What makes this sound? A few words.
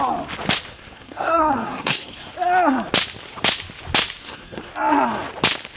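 whip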